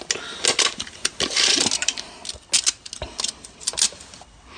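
Handling noise from a steel tape measure being pulled out and a plastic hand pump being picked up and held: a string of sharp clicks and rattles, with a short rasp about one and a half seconds in.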